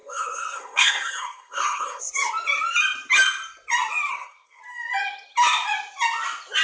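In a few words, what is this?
dog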